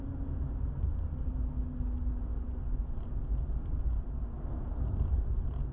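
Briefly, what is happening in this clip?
Steady low road rumble and engine drone inside a car driving along a highway, with a faint engine hum that shifts slightly in pitch.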